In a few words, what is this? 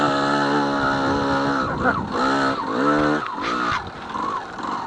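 dirt bike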